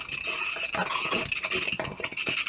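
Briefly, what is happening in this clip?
Continuous metallic jangling and rattling with scrapes and clicks: loose gear on a police officer moving with a body-worn camera.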